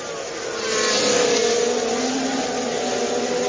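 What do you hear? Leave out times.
Formula One cars' turbocharged V6 hybrid engines at racing speed, their pitch climbing and dropping through gear changes and as cars pass.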